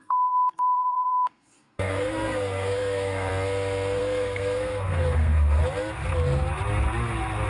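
Three short, high, steady beeps of a censor bleep, then a cut to a speeding inflatable powerboat's outboard engine. The engine runs at a steady pitch that dips and wavers from about halfway through, under a heavy low rumble of wind and water.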